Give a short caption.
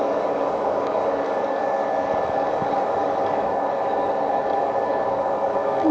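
Steady mechanical hum of running factory machinery, holding several even tones with no cutting strokes.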